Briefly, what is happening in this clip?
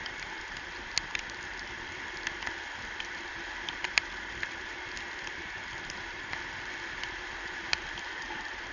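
Steady wind rushing over an action camera's microphone during a tandem paraglider flight.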